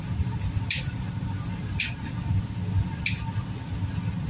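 Kitchen shears snipping through chicken feet: four sharp snips, roughly a second apart, over a steady low rumble.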